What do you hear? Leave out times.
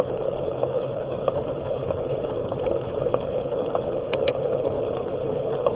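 A bicycle pulling away from a stop.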